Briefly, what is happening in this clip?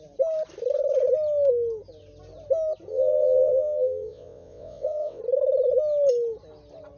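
Collared dove (puter) cooing: a few scattered coos.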